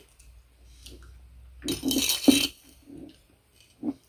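Eating sounds over a juicy ripe mango at the table: one short noisy burst about one and a half seconds in, with a few faint small clicks around it.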